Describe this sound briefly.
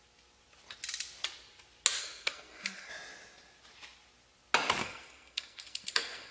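Ratchet wrench clicking in repeated short runs as the cylinder head bolts of a Polaris Sportsman 500 engine are tightened and loosened in a torque sequence.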